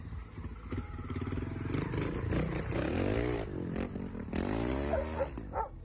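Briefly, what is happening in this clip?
Trials motorcycle engine revving up and down in quick throttle blips as the bike picks its way over rocks and roots.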